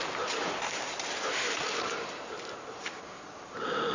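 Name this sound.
breath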